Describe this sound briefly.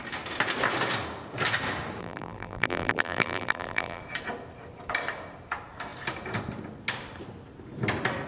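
Steel transport chains and a load binder clanking against the flatbed trailer while a coil is being chained down.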